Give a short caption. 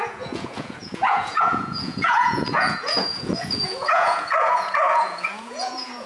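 Belgian Malinois puppy barking in several quick runs of short barks.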